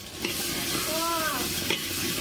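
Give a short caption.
Peas cooking in an aluminium pot over a wood fire, a steady sizzle with a few clinks of a steel spoon against the pot.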